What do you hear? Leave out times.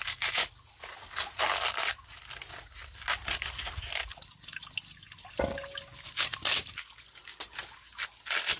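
Fresh ears of corn being husked by hand: green husks tearing and rustling in irregular strips, with crisp snaps as the leaves come off.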